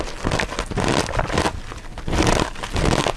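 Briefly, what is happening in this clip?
Ice frozen with basil seeds being bitten and chewed close to a clip-on microphone: a rapid, irregular run of sharp crunches.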